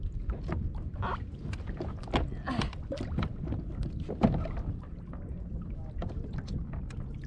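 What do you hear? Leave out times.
Water sloshing against a kayak hull, with scattered sharp knocks and rattles of gear on the kayak.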